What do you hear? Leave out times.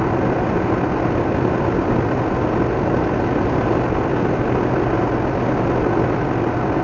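Steady road noise inside a car cruising at about 85 km/h on a wet expressway: an even drone of tyres and engine heard from the cabin.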